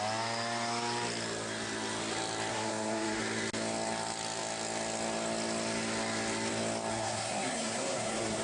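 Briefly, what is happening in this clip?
Stihl BG 55 handheld leaf blower's two-stroke engine running.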